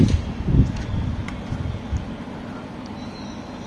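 A few soft knocks and light clicks in the first two seconds as a charger plug is pushed into the side port of a laptop, over a steady low background hum.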